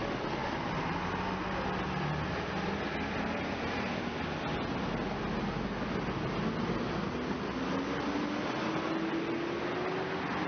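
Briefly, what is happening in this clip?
Diesel engine of a large intercity coach bus running as it moves slowly past at close range, over steady road-traffic noise.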